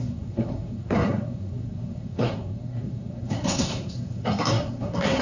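Knocks and clatter of things being handled in a kitchen: a sharp knock about a second in, another a little over a second later, then a run of softer knocks and rustles near the end.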